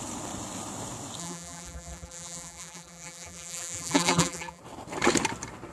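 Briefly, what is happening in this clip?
Homemade remote-controlled four-wheel-drive robot driving on concrete: motor and tyre noise coming and going.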